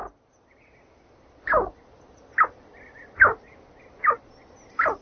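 Chinchilla squeaking: six short, sharp squeaks, each falling in pitch, about a second apart. The recording is processed as 8D audio, panned around the listener.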